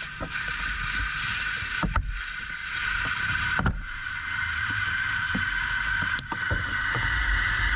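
Caterpillar 299D3 compact track loader's diesel engine running steadily under work, with a few sharp knocks and clanks from the machine about a third, halfway and two thirds of the way through.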